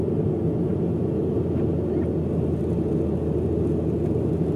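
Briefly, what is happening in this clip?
Steady jet airliner cabin noise, the engines and rushing airflow heard from a window seat during the climb, an even low rumble.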